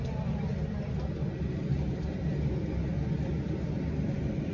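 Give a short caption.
Steady low engine rumble heard from inside a vehicle, behind glass, with muffled voices.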